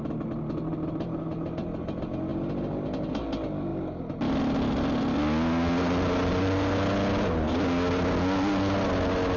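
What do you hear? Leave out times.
1981 Husqvarna 430CR two-stroke single-cylinder engine heard from the rider's breast pocket while riding, freshly rejetted with a repacked muffler.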